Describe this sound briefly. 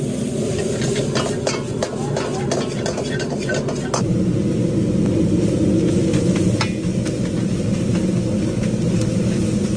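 Egg and fried rice sizzling in a wok, stirred and scraped with a metal ladle that clanks against the pan now and then. Underneath is the steady low roar of the high-heat wok burner.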